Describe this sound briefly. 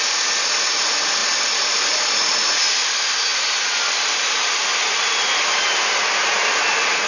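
Fairchild J44 turbojet running with a steady roar and a high turbine whine.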